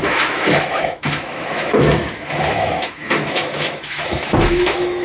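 A wooden dining chair being handled and moved: a series of knocks and bumps, the loudest about two seconds in, with a short steady squeak near the end.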